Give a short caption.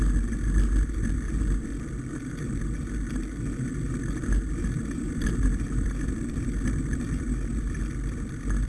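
Steady low rumble of a bicycle rolling over a rough, snow-covered field track, heard from the bike itself, mixed with wind on the microphone.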